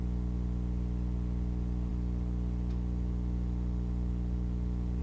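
Steady electrical mains hum, a low drone with a stack of overtones held at one pitch and an even level throughout.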